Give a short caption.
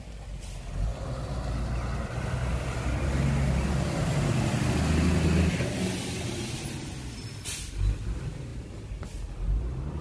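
A bus drives past close by on a wet road, its engine running and tyres hissing on the wet surface.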